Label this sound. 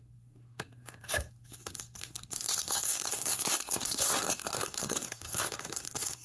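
card pack wrapper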